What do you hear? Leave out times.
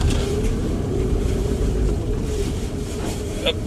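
A van's engine and tyres rumbling steadily, heard from inside the cab while it drives slowly over a rough, potholed track.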